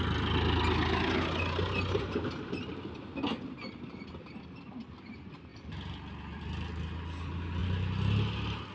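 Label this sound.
tractor engine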